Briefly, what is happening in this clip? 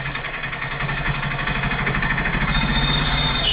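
Steady background traffic noise.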